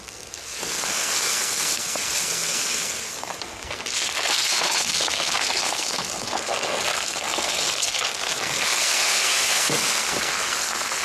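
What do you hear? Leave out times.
Fish frying in hot oil in a pan: a loud, steady sizzle with spitting crackles that swells and eases several times, with a few sharp clicks.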